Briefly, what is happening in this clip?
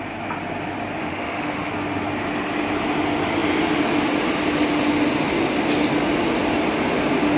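An Indian Railways WAP-4 electric locomotive rolling past close by.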